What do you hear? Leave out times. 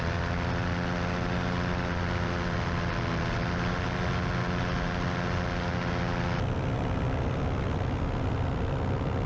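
Vittorazi Moster 185 single-cylinder two-stroke paramotor engine and propeller running steadily, its pitch drifting slowly up and down with the throttle.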